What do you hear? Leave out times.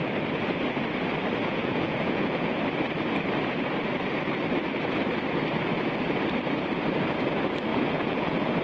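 Whitewater rapids rushing steadily: a loud, even wash of churning river water.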